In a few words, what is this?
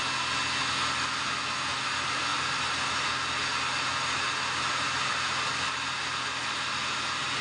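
spray gun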